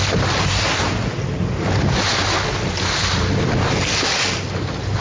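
Small motorboat running through 3 to 5 foot seas: wind buffeting the microphone and waves slapping and spraying off the hull in surges about once a second, over a steady low engine drone.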